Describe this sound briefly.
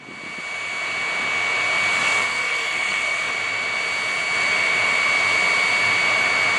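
Lockheed TriStar's Rolls-Royce RB211 turbofans running close by: a loud, steady roar with a high, even whine that holds without change.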